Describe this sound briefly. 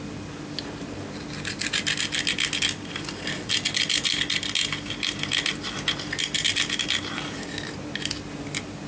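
Pressed eyeshadow being scraped out of its metal pan with a pointed tool: fast scratchy rasping in two runs.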